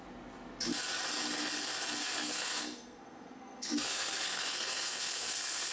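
MIG welder arc sizzling as weld beads are laid on a dirt late model's steel frame rail butt joint: a run that stops just after the start, then two steady runs of about two seconds each, a second apart.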